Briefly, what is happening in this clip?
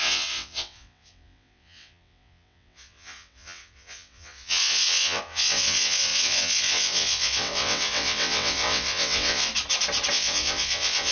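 Black sandpaper rubbed by hand in quick back-and-forth strokes along a wet steel sword blade.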